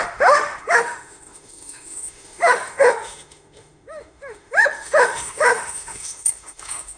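Large Kangal-type shepherd dogs barking aggressively, worked up into a rage. The barks come in short bursts: three, then two, then a few higher yelps and three more barks.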